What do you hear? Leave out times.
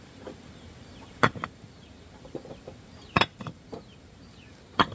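Chickens clucking in short, scattered calls, mixed with irregular sharp knocks and clicks.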